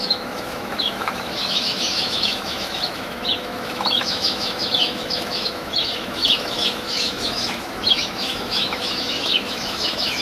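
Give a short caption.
House sparrows bathing in a shallow dish of water: quick splashing and wing-fluttering in bursts of rapid flicks that come and go.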